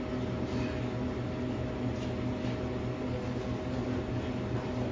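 Steady machine hum holding a constant pitch, with a few faint light clicks over it.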